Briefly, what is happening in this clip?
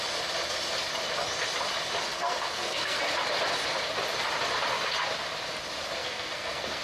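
Steady running noise of a moving vehicle heard from inside, a continuous rumble and rattle.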